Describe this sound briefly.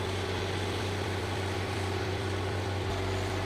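IFA W50LA truck's four-cylinder diesel engine running steadily at low revs under load as the truck crawls off-road.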